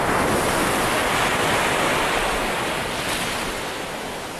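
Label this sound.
ocean waves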